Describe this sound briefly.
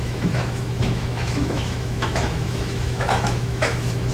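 Room tone with a steady electrical hum and scattered light knocks and clunks.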